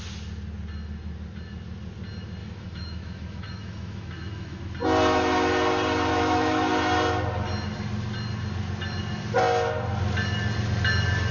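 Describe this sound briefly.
Diesel freight locomotives approaching, their engine rumble growing steadily louder.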